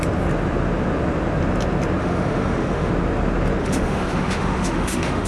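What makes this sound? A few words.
hand tools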